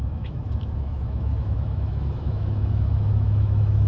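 Road and engine noise inside a moving car's cabin: a steady low rumble, with a low hum that grows stronger about two and a half seconds in.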